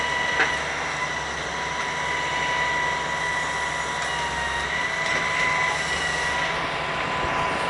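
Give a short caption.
Grapple truck running.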